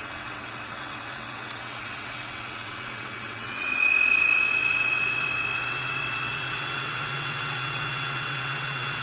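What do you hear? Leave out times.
775-size brushed DC motor running under test with a steady hum and a high whine.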